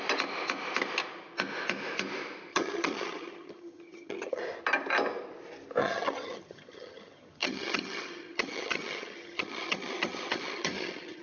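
Hammer lightly tapping on a steel seal-installer tool to ease a new crankshaft seal onto the crank: sharp metallic taps in quick groups of two to four, with pauses between the groups.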